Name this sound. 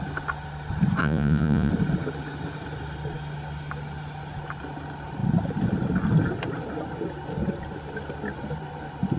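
scuba bubbles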